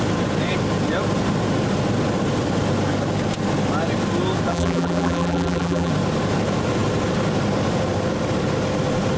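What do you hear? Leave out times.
Single-engine light aircraft's piston engine and propeller running with a steady drone during a landing approach.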